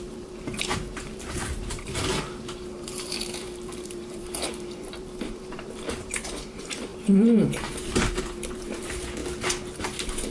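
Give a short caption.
Close-up eating sounds of people biting and chewing crispy fried cutlet, fried chicken and rice, with scattered small crunches and wet mouth clicks.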